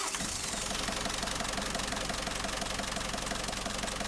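Van engine idling steadily, with a regular, even pulse.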